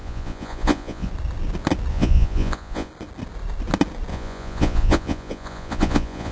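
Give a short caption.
Horse's hoofbeats on asphalt road in a steady, regular rhythm of sharp clops as a ridden gaited mare moves along in her natural gait.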